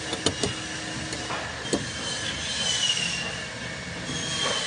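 A few sharp metal clicks and knocks as a steel bracket plate is fitted over a leaf spring's front eye bushing at the hanger, over a steady background hum, with faint high squeals in the second half.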